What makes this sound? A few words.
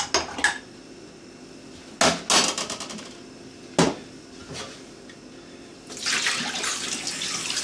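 spoon stirring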